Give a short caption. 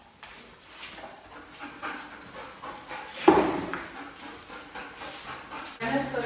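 A dog searching among cardboard boxes on a tiled floor for a hidden scent, with scattered sharp knocks and scuffs as it noses and bumps the boxes.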